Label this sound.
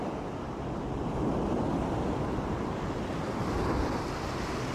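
ocean surf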